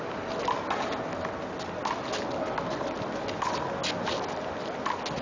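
Rubber handball smacking against the concrete wall, the players' hands and the asphalt court during a rally: an uneven string of about ten sharp slaps, some with a short ring. Steady outdoor background noise sits under them.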